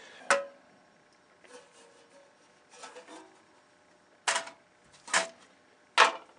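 Workbench handling noise: about five sharp knocks and clacks as a chassis and circuit-board panels are picked up and set down, with faint rustling and scraping between them.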